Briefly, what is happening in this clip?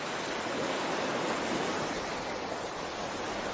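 Ocean surf.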